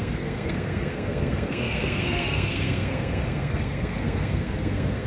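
Steady low rumble of city traffic, with a brief faint hiss about two seconds in.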